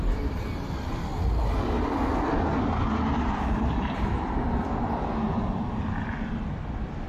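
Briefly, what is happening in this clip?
Road traffic passing steadily.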